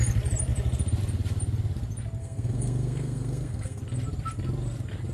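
A small engine running steadily close by, a low rumble of rapid firing pulses that cuts in suddenly.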